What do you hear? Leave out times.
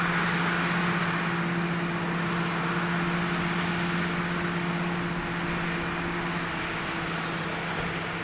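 Komatsu GD655 motor grader's diesel engine running at a steady pitch as the machine works across loose, rocky dirt.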